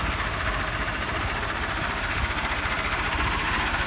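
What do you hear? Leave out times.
Diesel tractor engine running steadily, with a fast, even knocking beat.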